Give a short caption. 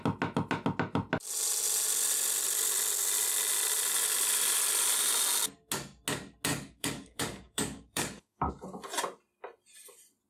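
Hand filing on thin steel sheet-metal parts.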